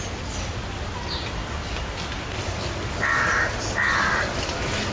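A bird gives two harsh calls, each about half a second long and about a second apart, in the second half. Earlier, faint, brief high chirps from smaller birds can be heard.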